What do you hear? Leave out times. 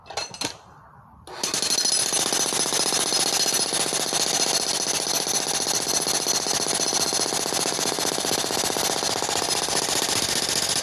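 Corded electric demolition hammer chiselling into rock, its rapid hammering running continuously.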